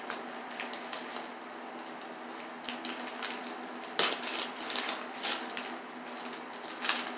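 A paper envelope being opened and its contents handled: quiet, intermittent rustling and crinkling of paper, sparse at first and busier with sharper crackles in the second half.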